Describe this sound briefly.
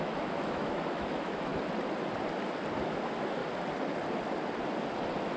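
River water rushing over a rocky riffle and small rapids: a steady, even rush.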